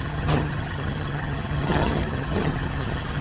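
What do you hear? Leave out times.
Optare Solo SR single-deck bus on the move, heard from inside: a steady engine and road drone with irregular rattles and knocks from the body and fittings.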